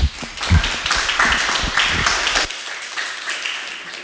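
Small audience applauding, the clapping slowly fading toward the end, with a couple of low thumps in the first second.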